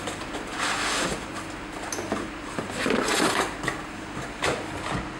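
Cardboard box being opened and handled: rustling and scraping of cardboard as a large LED corn bulb is slid out of it, then a sharp knock near the end as the bulb is set down on a shelf.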